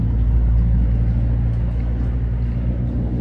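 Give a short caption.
An engine running steadily at low revs.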